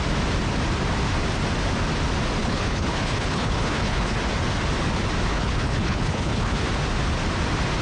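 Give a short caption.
River water pouring out of a dam's open gate bay and crashing into churning whitewater below: a loud, steady rushing roar that doesn't let up.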